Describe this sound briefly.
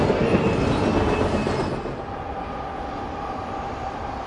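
Double-stack container train rolling across a steel girder bridge, a loud, steady rumble and clatter of the wagons.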